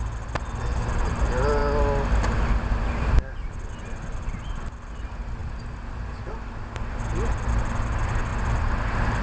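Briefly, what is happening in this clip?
Steady low outdoor rumble, with a few short chirps that rise and fall in pitch scattered through it and patches of faint high hiss.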